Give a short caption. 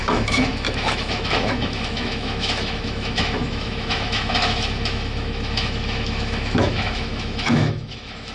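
Ball-peen hammer blows on the rusty hub of a forage-chopper corn head's cutting wheel, knocking the wheel loose.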